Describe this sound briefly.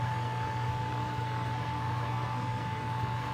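Steady hum of a running appliance, with a constant high-pitched whine over it.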